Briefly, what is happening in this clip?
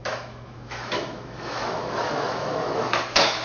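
Skateboard wheels rolling on concrete, broken by the sharp clacks of boards popping and landing, across several short clips cut one after another.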